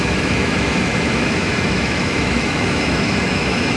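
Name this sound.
machinery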